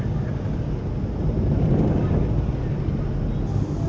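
Low, steady rumble of harbour ambience over the water, swelling a little around the middle.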